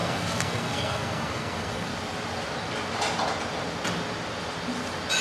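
Busy street-side eatery ambience: a steady wash of traffic noise and indistinct voices, with a short ringing clink near the end.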